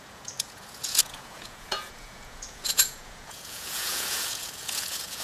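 Camping gear being handled, with a few light clicks and rustles. About three and a half seconds in, a steady rustling of a tent groundsheet being spread out over leaf litter, louder near the end.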